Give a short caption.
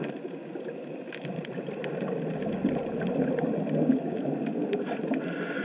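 Underwater sound through a GoPro's housing.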